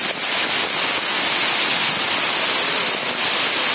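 Ocean surf breaking and washing, heard as a steady, even rush of water.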